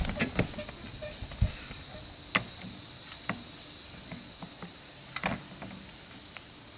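Steady high-pitched insect chorus, with scattered knocks and clunks from someone working on the RV roof, loudest about two seconds in and again near the middle.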